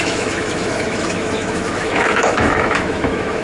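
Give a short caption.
Top-loading washing machine: two short beeps from its control panel.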